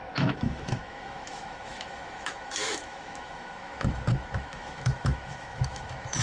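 Small hand tool clicking and tapping against the plastic hub carrier of a Traxxas X-Maxx RC truck while a pin is worked out, in scattered single clicks. A louder rustling scrape comes near the end.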